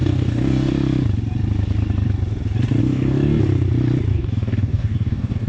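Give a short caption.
Apollo RFZ pit bike with a swapped-in 150cc single-cylinder four-stroke engine, ridden along a rough trail, its pitch rising and falling as the throttle is opened and closed.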